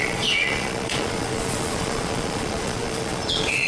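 Tarot cards being handled and laid down on a cloth-covered table: a few short, high, chirp-like sounds near the start and again near the end, and one light click about a second in, over a faint steady hum.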